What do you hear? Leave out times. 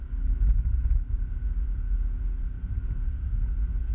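A lifted 2013 Subaru Outback's boxer engine and drivetrain working through loose dune sand, heard from inside the cabin as a heavy low rumble.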